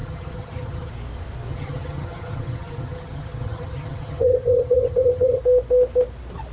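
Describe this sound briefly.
Commuter train standing at a platform with a steady low hum.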